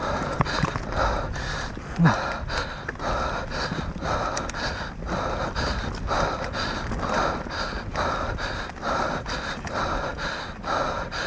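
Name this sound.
breathing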